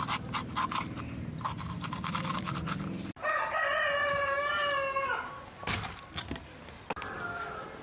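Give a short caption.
A cleaver slicing a red bell pepper with light cuts.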